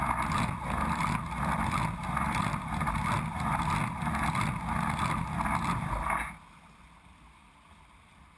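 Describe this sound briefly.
Race boat engine running hard with spray rushing past the stern.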